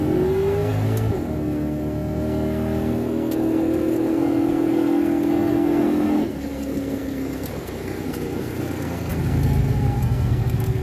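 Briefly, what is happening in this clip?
Car engine heard from inside the cabin on a drag-strip pass: a loud, steady low idle while staged.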